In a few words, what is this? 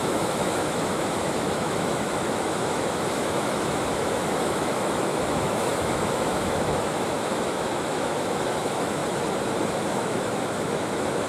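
ocean waves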